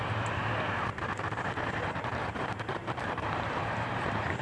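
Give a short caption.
Steady rushing background noise.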